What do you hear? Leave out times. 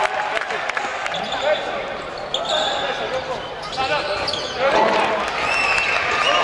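Basketball game sound on a hardwood court: the ball bouncing, players' sneakers squeaking, and players and coaches calling out.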